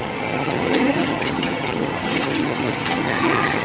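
Aluminium foil crinkling several times as a cooked foil packet is handled open, over a steady low hum.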